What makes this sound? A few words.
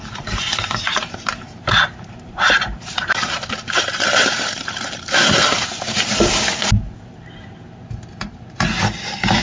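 knife chopping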